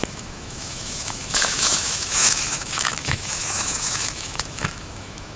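Close, irregular rustling and crackling with scattered sharp clicks, busiest in the middle and dying away near the end.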